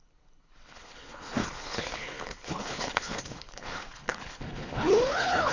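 Close handling noise as a boot is laced by hand: the lace rasps and scrapes through the metal eyelets and hooks, with a few sharp clicks. Near the end, a squeaky pitched rasp rises and falls several times as a lace is pulled tight.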